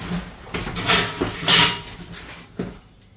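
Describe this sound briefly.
Small metal clicks, taps and rattles of hand tools and screws as a replacement fan is fastened inside a gas boiler's casing. It comes in runs of quick ticking.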